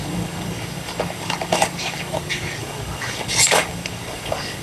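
Funko Mystery Minis cardboard blind box being torn and pulled open by hand: scattered crinkles and rustles of paper and card, with one louder crackle about three and a half seconds in.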